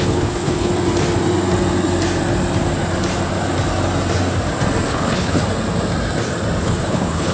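Crawler combine harvester (FMWorld Bimo X) running steadily while it cuts and threshes rice: a continuous engine and machinery drone. A higher steady whine fades out about halfway through.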